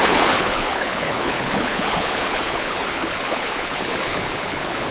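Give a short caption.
Ocean surf.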